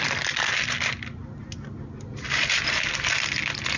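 Small glass mosaic pieces clinking and rattling as a hand rummages through a bowl of them. There are two runs of rapid clinks, one in the first second and another from about two and a half seconds on, with a steady low hum underneath.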